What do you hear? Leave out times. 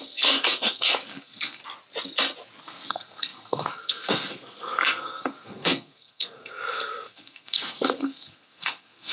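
Close-miked mouth sounds of a man eating fish with his hands: wet smacking, sucking and chewing in quick, irregular clicks.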